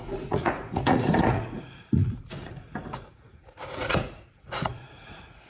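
Small multitool scissors snipping through cardboard: a series of short, irregular cuts and clicks, with a sharper click about three and a half seconds in.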